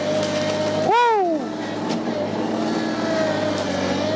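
Ventrac 4520 compact tractor's 24-horsepower three-cylinder Kubota engine running steadily under load while its front grapple pushes a tree stump. About a second in, a short whooping cry rises and falls in pitch over the engine.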